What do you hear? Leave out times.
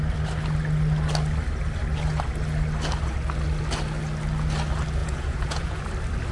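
Shallow river water rushing over a stony riffle, a steady wash with scattered small ticks and splashes, over a low steady hum.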